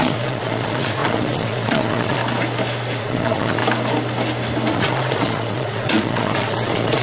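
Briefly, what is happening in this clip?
Sewer inspection camera's push cable being reeled back out of a sewer line: irregular clicks and knocks from the cable and camera head over a steady low electrical hum.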